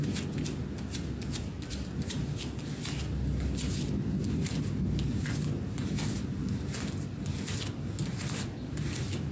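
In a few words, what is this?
footsteps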